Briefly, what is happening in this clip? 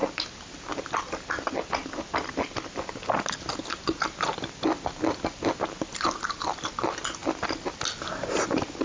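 Close-miked eating of soft, chewy stir-fried rice noodles and rice cakes: a steady run of wet chewing and mouth clicks.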